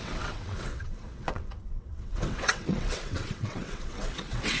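Rubber hoses being pulled off the plastic air filter box and engine cover of a VW 1.0 MPI engine by hand: scattered rubbing and handling noise with a few sharper clicks.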